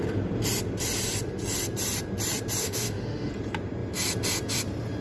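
Aerosol can of brake cleaner spraying in a series of short hissing spurts, starting about half a second in, onto an oily engine to wash off leaked oil grime.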